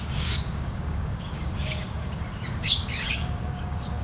Jalan Puteri Hang Li Poh, Kampung Bukit China, Melaka, Malaysia - Evening in Bukit Cina
The recording is set in an old cemetery and the recorder is facing the many trees while the birds is making sounds. Lots of mosquitoes.
13 October, 18:53